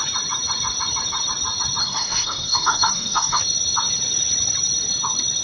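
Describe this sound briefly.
Night forest ambience: a steady high-pitched chorus of insects.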